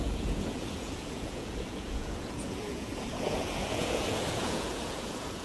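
Sea surf washing on a rocky shore, with wind rumbling on the microphone; the washing swells up about three and a half seconds in and eases off again.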